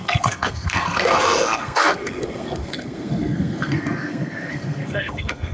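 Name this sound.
skateboard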